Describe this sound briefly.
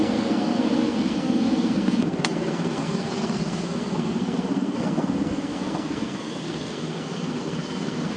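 Steady engine-like running noise from a distant machine.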